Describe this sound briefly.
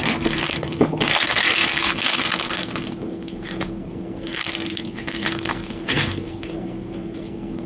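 Plastic piping bag crinkling and crackling as it is squeezed, pushing red slime out onto a bed of foam beads.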